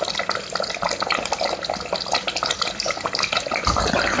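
Mutton kuruma curry bubbling in a pot on the gas flame, a steady run of small irregular pops. About four seconds in, a ladle stirs through the gravy with a low swell of sloshing.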